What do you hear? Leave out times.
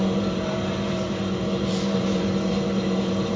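Yan double chairlift's drive motor humming steadily with a strong low tone and higher overtones, heard played back through computer speakers.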